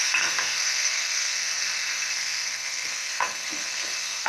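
Freshly added chopped tomatoes sizzling steadily in hot mustard oil in a nonstick frying pan while a spatula stirs them. The spatula knocks sharply against the pan three times: shortly after the start, past the three-second mark, and near the end.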